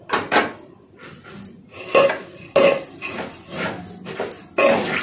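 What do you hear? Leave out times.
A spoon stirring and tossing seasoned puffed rice in a metal pot.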